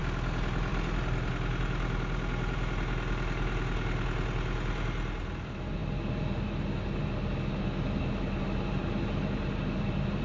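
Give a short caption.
Heavy-haulage rig's diesel engine running steadily at low revs.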